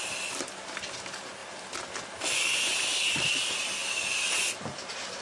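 Aerosol whipped-cream can spraying: a short hiss at the start, then a longer, louder hiss of about two seconds from a little before the middle.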